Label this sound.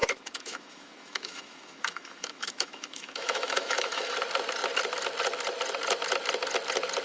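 sewing machine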